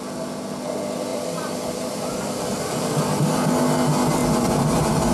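Hoover VisionDynamic front-loading washing machine running, its drum motor humming with steady tones that grow louder over the second half.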